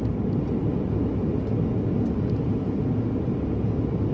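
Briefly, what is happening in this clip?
Airliner cabin noise in flight: a steady, low roar with no change.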